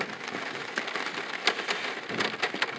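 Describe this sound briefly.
Rain hitting the roof and windshield of a car, heard from inside.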